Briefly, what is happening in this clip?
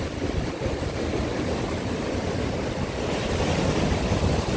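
Ocean surf breaking and washing up a sandy beach.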